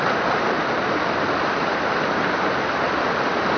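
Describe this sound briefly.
Mountain river water flowing in a steady, even rush.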